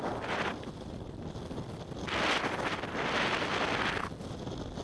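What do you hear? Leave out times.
Skis hissing and scraping over snow, with wind rushing across the camera microphone during a downhill run.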